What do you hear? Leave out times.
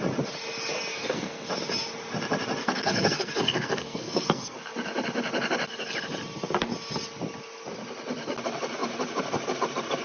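Electric miter saw cutting through a stack of pine boards, several cuts in a row, each with a steady high whine from the blade and motor.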